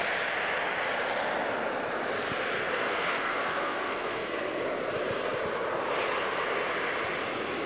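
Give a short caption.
Harrier GR9A jump jet hovering, its Rolls-Royce Pegasus vectored-thrust turbofan giving a loud, steady jet roar.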